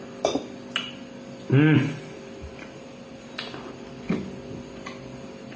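Scattered soft mouth clicks and smacks of eating, about half a dozen in all, with a short hummed 'mm' that rises and falls in pitch about two seconds in. A faint steady electrical hum lies underneath.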